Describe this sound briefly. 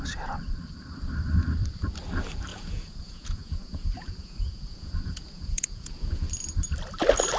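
A hooked fish splashing at the water's surface several times while it is played on an ultralight spinning rod, each splash short and sharp, over a steady low rumble.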